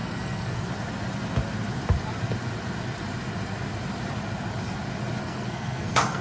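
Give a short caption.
Steady low hum.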